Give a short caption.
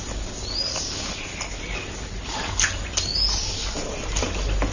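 Eating sounds: soft mouth clicks and chewing from a person eating rice and curry.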